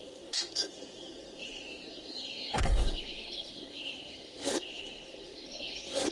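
Sound-designed desert ambience of steady high chirping, with one loud thud about three seconds in and two softer short knocks later on.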